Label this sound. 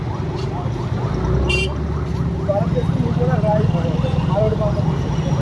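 siren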